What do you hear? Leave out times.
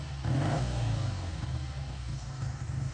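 1963 Triumph Twenty One (3TA) 350 cc parallel-twin engine running at a steady idle.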